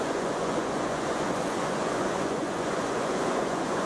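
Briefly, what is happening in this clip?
Steady rushing of wind and water on the open top deck of a car ferry under way at sea.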